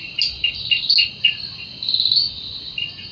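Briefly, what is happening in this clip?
A chorus of calling insects.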